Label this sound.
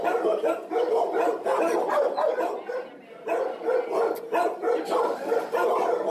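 dog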